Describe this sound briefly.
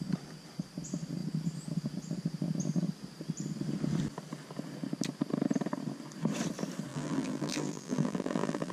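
Water sloshing and splashing around a landing net held in a shallow stream as a caught trout is released.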